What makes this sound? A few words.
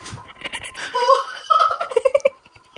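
laughter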